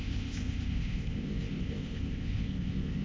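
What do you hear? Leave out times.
Snowmobile engine running under way. Its drone slides lower in pitch as the machine slows.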